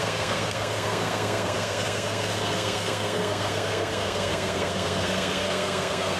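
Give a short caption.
Heavy diesel machinery running steadily: a Peterson 4710B horizontal grinder, powered by a Caterpillar C18 diesel, grinding pine plantation slash while a tracked excavator feeds it. A steady low hum runs under the noise.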